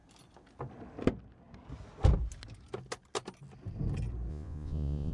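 A bunch of car keys jangling and clicking as they are lifted out of a box and a key is pushed into the car's ignition. About three and a half seconds in, a car engine comes in with a steady low rumble that grows louder.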